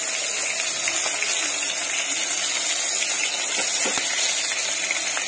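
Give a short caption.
Fish pieces frying in hot oil in a kadai: a steady sizzling hiss, with a few small pops scattered through it.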